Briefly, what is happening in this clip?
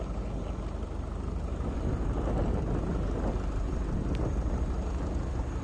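Loud, steady rumbling roar of aircraft noise on an airport apron, heaviest in the low end, with no distinct pitch.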